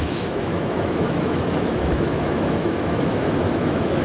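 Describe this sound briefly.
Steady running noise inside the cabin of the Plane Train, a rubber-tyred automated people mover, as it travels through its tunnel.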